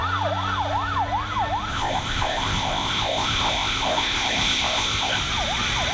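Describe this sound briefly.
Emergency-vehicle siren sounding a fast yelp.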